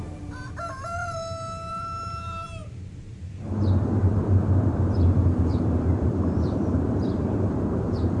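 Morning farmyard sounds: a rooster crows once, one long held call ending about two and a half seconds in. About a second later a steady outdoor background begins, with a small bird giving short high chirps roughly once a second.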